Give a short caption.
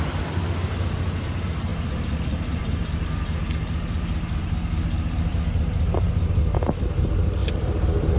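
A 2012 van's engine running at a steady idle, heard first at the open engine bay.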